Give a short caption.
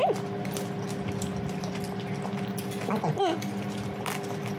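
A steady low hum under faint clicks and rustles of hands handling pizza in a cardboard box.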